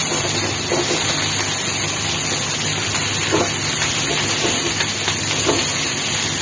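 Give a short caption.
Frying pan of kangkong (water spinach) leaves, mushrooms and onion sizzling steadily over high heat as the wet greens wilt, with a few light knocks of a wooden spatula stirring.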